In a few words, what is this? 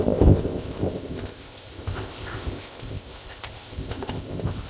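wind noise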